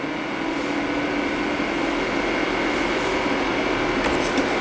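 Houzetek M5 LCD projector's cooling fan starting up after power-on. It grows louder over the first couple of seconds, then settles into a steady whir with a faint hum. This is the running noise of the projector.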